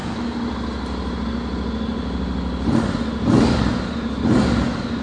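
Honda X-ADV 750's 745 cc parallel-twin engine with a 270-degree firing order, running through its stock exhaust. It idles steadily, then takes several quick throttle blips from about three seconds in, with an uneven, rough beat like a V-twin.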